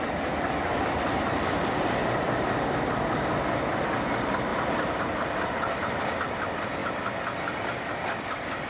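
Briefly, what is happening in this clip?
MLW MX627 diesel-electric locomotive hauling a freight train as it approaches and passes.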